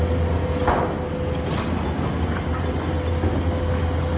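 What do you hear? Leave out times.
HPM 250 foundation drill rig's Cat C9.3 diesel engine running steadily under load.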